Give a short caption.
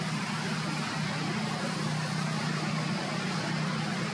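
Steady outdoor background noise, a low hum under an even hiss, like a motor running at a distance.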